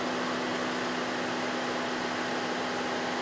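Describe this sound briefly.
Steady mechanical hum over a broad hiss.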